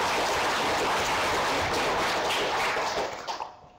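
Audience applauding loudly, a dense run of rapid claps that dies away about three and a half seconds in.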